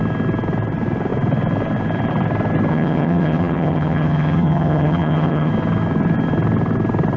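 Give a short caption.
Helicopter in climbing flight heard from inside the cabin: a steady drone of rotor and engine with fast low pulsing and a steady high whine, gradually getting louder.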